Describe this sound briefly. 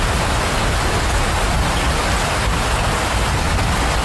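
Steady rain with a low rumble underneath.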